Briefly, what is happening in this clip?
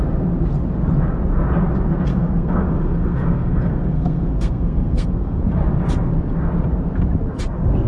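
A boat's motor running steadily at an even pitch.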